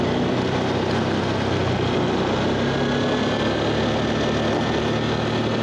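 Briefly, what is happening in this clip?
Motorcycle engine running while riding, its pitch shifting up and down several times.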